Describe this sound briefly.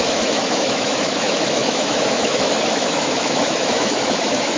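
Steady rush of stream water flowing fast over rocks.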